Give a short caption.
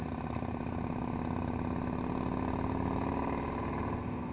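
Touring motorcycle's engine heard from the rider's seat, its pitch rising and falling several times as the bike accelerates and eases off through a series of bends.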